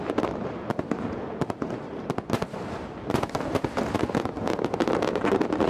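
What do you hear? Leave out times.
Aerial firework shells bursting in quick succession: a dense, unbroken string of bangs and cracks.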